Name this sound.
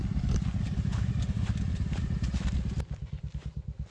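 motorcycle engine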